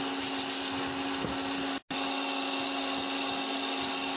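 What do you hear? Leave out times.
Electric wood lathe running with a steady whine while a hand chisel cuts a spinning wooden spindle.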